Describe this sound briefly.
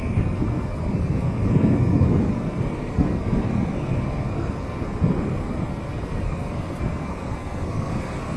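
Strong wind buffeting the microphone in gusts, over the steady wash of sea surf.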